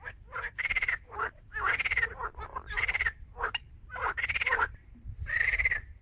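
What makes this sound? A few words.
frog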